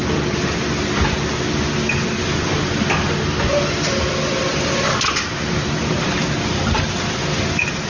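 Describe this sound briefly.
A MAP tray-sealing machine running on a food-packing line: a steady drone and hum with irregular sharp clanks and knocks throughout.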